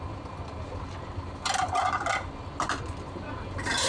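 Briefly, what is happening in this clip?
Dishes and cutlery clinking and clattering in short bursts.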